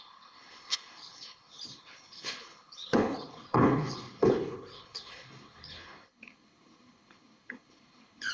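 Three heavy knocks on a wooden door, about two-thirds of a second apart, each with a short boomy ring. Near the end a brief high chirping squeak follows.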